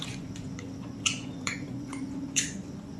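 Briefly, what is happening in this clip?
A person biting into and chewing a large wrapped roll, with sharp wet mouth clicks now and then.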